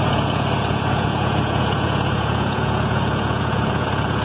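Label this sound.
car engine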